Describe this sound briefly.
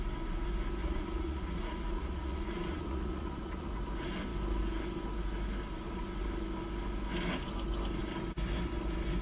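Myford metal lathe running steadily with a constant motor-and-gear hum, while a parting-off tool is fed in by hand to part off a thin shim. The cut adds an uneven scraping, with a few louder bursts of cutting noise spread through.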